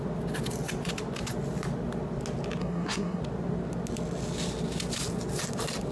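Kitchen knife peeling and cutting an apple on a plastic cutting board: an irregular run of small crisp clicks and scrapes as the blade cuts through skin and flesh, with one louder click about five seconds in.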